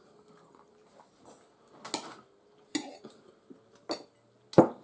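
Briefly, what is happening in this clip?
Knives and forks clinking and scraping on ceramic dinner plates while eating: a handful of separate sharp clinks.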